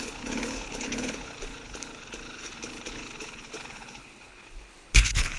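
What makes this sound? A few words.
motorcycle engine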